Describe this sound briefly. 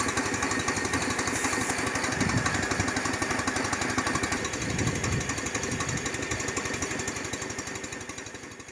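A motor running with a fast, even pulsing.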